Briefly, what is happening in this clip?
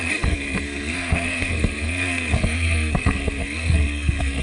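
KTM 300 two-stroke dirt bike engine revving hard under load while climbing a steep hill, its pitch wavering up and down as the throttle works.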